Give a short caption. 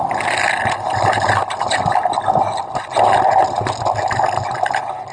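A downhill mountain bike running fast down a dirt forest trail, heard through the rider's action camera: steady rushing noise with constant rattles and knocks from the bike and tyres over the rough ground.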